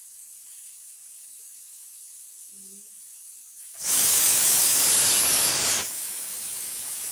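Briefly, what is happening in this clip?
Pressure cooker on a gas burner hissing steadily as it comes up to pressure.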